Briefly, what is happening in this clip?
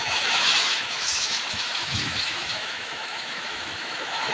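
Heavy thunderstorm rain pouring steadily.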